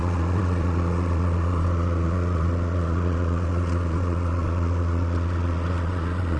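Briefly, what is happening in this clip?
Kubota DC70 rice combine harvester running steadily while cutting rice: a constant diesel engine drone with the rush of its cutting and threshing machinery.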